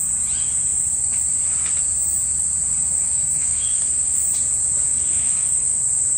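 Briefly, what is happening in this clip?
Insects droning: a steady high-pitched buzz that runs without a break, over a low steady hum, with a few faint short chirps now and then.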